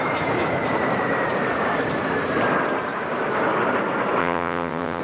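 Jet noise from a formation of four Kawasaki T-4 jet trainers, each powered by twin turbofans, flying past: a steady rushing sound with a high whine that falls slowly in pitch over the first three seconds.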